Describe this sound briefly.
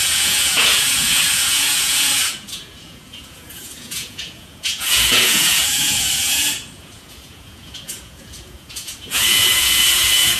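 Electric motors and gear train of a motorised LEGO Technic mobile crane whirring as the boom is lowered. The whirring runs in stretches.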